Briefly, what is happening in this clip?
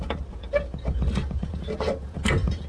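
Light scraping and clicking of hand tools and small metal parts being worked on a carburettor.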